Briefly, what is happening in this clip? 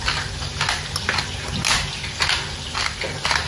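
Pepper mill grinding black pepper.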